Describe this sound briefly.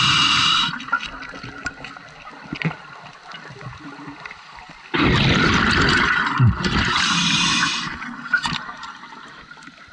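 Scuba diver breathing through a regulator underwater.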